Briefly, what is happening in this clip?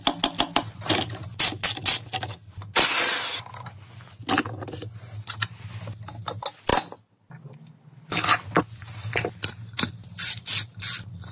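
Socket ratchet wrench clicking in several short, quick runs as bolts are undone on an old two-stroke motorcycle engine, with single clinks and knocks of metal tools and parts between.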